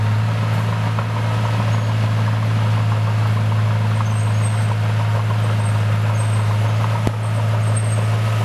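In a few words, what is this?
bulldozer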